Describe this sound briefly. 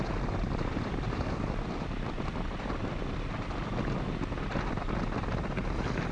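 Steady wind rush buffeting the camera microphone on a moving Honda CD125 twin motorcycle, with the bike's engine running underneath.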